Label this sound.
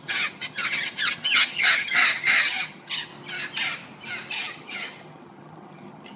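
parrot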